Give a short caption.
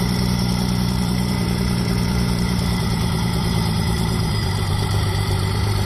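Diesel truck engine idling steadily, its pitch shifting slightly a couple of times.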